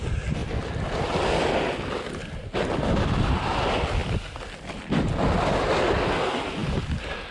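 A push broom sweeping snow off the plastic film of a high tunnel greenhouse, in several long strokes with short breaks between them.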